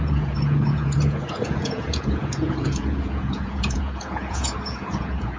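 Flaring tool's feed screw being spun back out by hand after the flare is finished, giving light, irregular metallic clicks over a steady low hum.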